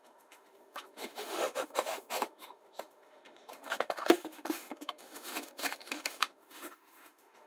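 Hands rummaging through flattened cardboard, plastic bags and packed items in a storage space: irregular bursts of rustling and scraping with a sharp knock about four seconds in.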